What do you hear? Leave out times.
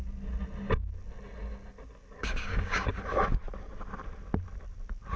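Jeep engine rumbling low and slow as it crawls over rocks.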